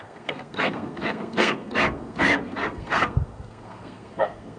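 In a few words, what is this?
cordless drill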